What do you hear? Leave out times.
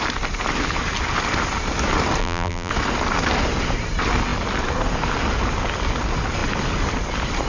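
A mountain bike descending a wet, muddy trail at speed: wind rushing over the microphone and tyres on the soaked dirt, with scattered knocks and rattles from the bike over bumps.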